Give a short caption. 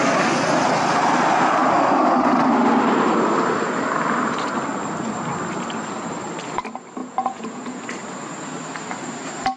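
A road vehicle passing by.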